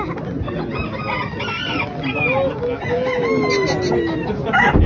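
Many penned show chickens calling at once: roosters crowing and hens clucking, with several calls overlapping. There is a thump near the end.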